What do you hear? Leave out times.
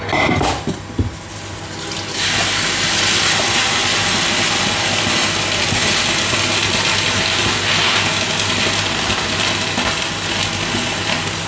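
Kitchenware clattering a few times.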